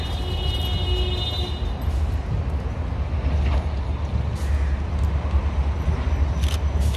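CFR IFTE catenary-maintenance draisine approaching along the track with a steady low rumble. The tail of its multi-tone horn fades out about two seconds in, and two sharp clicks sound near the end.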